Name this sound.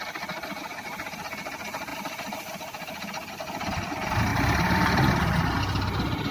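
engine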